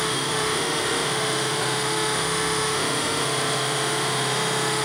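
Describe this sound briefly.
Battery drill running steadily to shake a homemade wire-mesh soil screen (a power screener), the screen vibrating as dirt is sifted.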